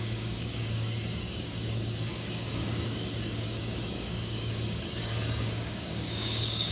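Steady low hum and noise of machinery in a metal fabrication shop, with a higher hiss joining in near the end.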